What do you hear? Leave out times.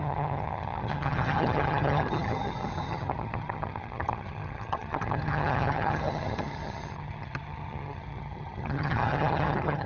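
Diver breathing in a surface-supplied Kirby Morgan dive helmet underwater.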